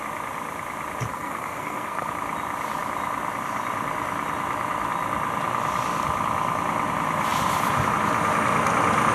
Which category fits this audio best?
Sound effects > Vehicles